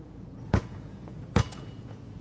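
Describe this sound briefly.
A basketball being dribbled on concrete.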